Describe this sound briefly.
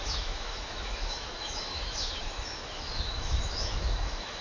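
Small birds chirping again and again over a steady high-pitched tone.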